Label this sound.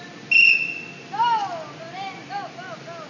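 whistle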